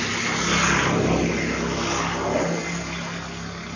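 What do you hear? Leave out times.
A propeller aircraft passing overhead.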